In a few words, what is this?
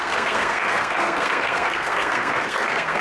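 applause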